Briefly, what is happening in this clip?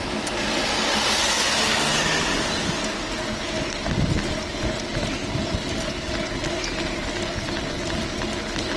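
Steady wind and road noise from a bicycle ride.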